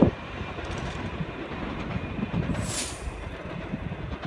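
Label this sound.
train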